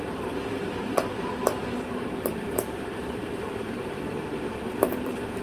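Cockatoo chewing small wooden blocks, its beak giving about five short, sharp cracks spread unevenly, the loudest near the end, over a steady low room hum.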